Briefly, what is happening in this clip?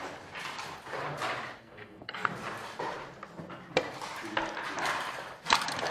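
Backgammon dice and checkers clacking on the board: a scatter of sharp clicks and knocks as the dice are thrown and the pieces moved.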